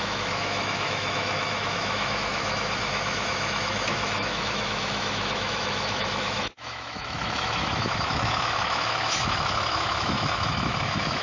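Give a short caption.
Caterpillar 3126 inline-six turbo diesel truck engine running at a steady idle.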